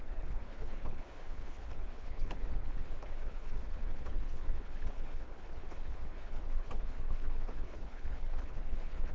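Canoe being paddled on calm water: a steady wash of water trickling and dripping, with a few sharp light ticks.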